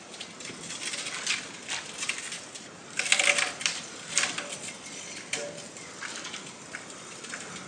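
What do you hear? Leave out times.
Zip line rope and pulley running out as a load of lumber is let go down the line.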